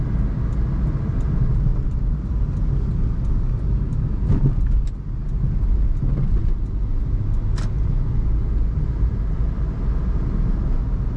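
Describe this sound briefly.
Swift Dzire car driving, a steady low rumble of engine, tyres and road with a few short ticks now and then.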